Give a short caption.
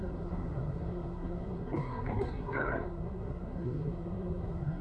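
Small motor scooter engine idling steadily while stopped.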